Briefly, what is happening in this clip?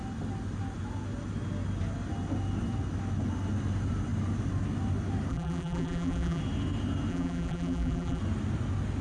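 JR Freight DD200 diesel-electric locomotive running on the freight line.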